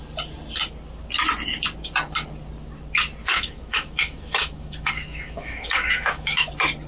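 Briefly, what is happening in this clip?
People eating at a table: chewing, with chopsticks and spoons tapping and scraping on bowls and pans in many short, irregular clicks.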